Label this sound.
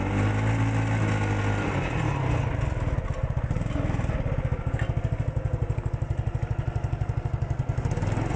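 ATV engine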